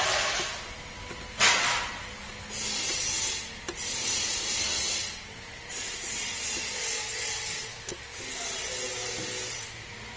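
Ratchet wrench on a long socket extension tightening the bolts of a power tiller gearbox's bearing plate: about six strokes of ratchet clicking, each about a second long, with one sharp click near two seconds in.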